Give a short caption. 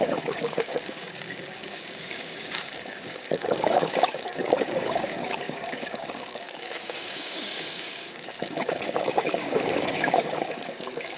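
A scuba diver breathing underwater through a regulator: a short hiss on each inhale.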